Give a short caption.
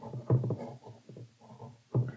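Pencil drawing on rough watercolour paper.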